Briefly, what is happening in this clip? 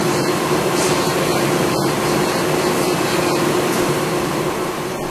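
Steady machinery drone with a constant hum running under the talk in a dried-radish processing plant.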